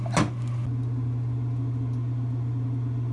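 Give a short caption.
Kitchen cooking sounds over a steady low appliance hum.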